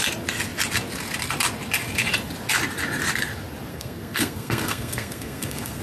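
A quick, irregular run of small sharp clicks and taps, then two louder clicks about four seconds in.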